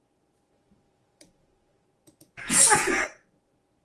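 A man sneezing once, loudly and close to the microphone, a little past halfway through. A few faint clicks, typical of a computer mouse, come before it.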